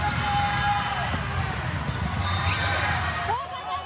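Volleyball being served and struck during a rally, with a few sharp hits, over steady voices and the hum of a large hall. Near the end, sneakers squeak several times on the court.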